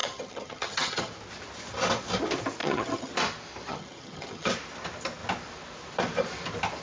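Irregular clicks and knocks of wires and metal parts being handled inside an electrical breaker panel.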